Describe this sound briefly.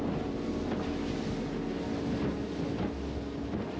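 Outboard motor of a small open boat running steadily at speed, a constant hum under wind buffeting the microphone and water rushing past the hull.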